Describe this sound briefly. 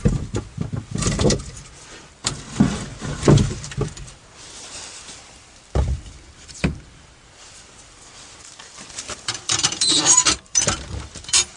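Irregular wooden knocks and clatters as split kindling and firewood are handled and set down on a plank floor beside a small iron wood stove.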